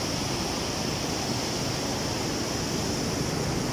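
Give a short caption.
Flash-flood water rushing through a rocky stream's rapids.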